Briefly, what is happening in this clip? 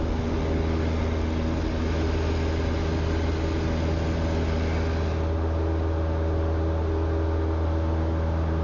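Single-engine propeller plane's engine and propeller at full take-off power, a loud steady drone heard from the cockpit during the take-off roll.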